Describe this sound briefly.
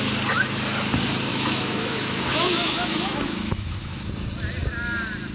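Building-site sounds during a concrete slab pour.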